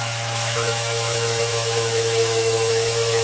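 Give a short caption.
Skil 7471 random orbit sander running steadily while sanding black paint off a board.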